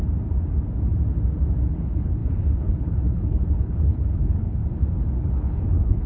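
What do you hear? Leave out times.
Steady low rumble of a car on the move, heard from inside the cabin: tyre and engine noise on an open road.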